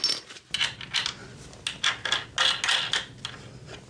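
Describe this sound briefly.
Hammer drill with a masonry bit boring through a pressure-treated bottom plate into a concrete floor for anchor bolts, in two runs with a steady whine.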